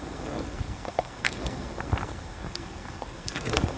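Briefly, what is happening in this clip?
A man drinking from a plastic water bottle.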